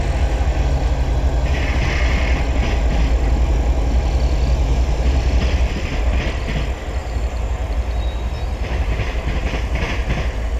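CSX freight train rolling slowly past, its diesel locomotive giving a steady low rumble. Steel wheels on the rail add several short spells of hiss and squeal.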